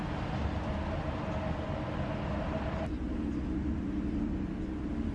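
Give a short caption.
Cabin noise inside a moving bus at highway speed: a steady loud low rumble of engine and tyres on a wet road.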